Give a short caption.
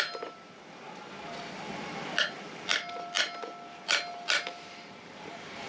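Steel hammer tapping a metal seal driver to seat a grease seal into a caravan brake drum's wheel-bearing hub.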